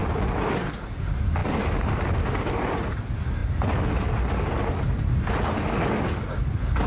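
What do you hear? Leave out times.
Mountain bike being ridden down a trail: wind rumbling on the bike-mounted or helmet camera microphone.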